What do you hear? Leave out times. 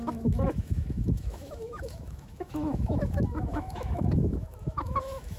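A flock of domestic hens clucking, many short calls overlapping as they feed, with a few low thuds.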